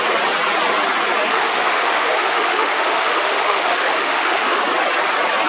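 Steady, even hiss of rushing noise with no distinct events.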